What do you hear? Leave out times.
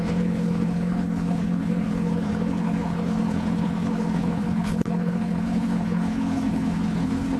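Ferrari 458 Challenge's 4.5-litre V8 idling steadily, its pitch holding level with no revving.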